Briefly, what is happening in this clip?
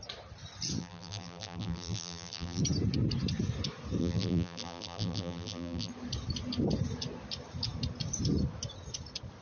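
Wind buffeting a phone microphone in uneven gusts while riding a bicycle, with a run of light, irregular clicks and rattles from the bike.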